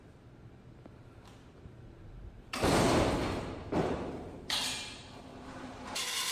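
A heavy thud about two and a half seconds in as a computerized flat knitting machine is set down off a hand pallet jack, followed by two shorter metal knocks. Near the end comes a scraping rattle as the pallet jack is pulled out from under the machine.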